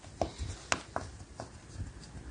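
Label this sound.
small parts handling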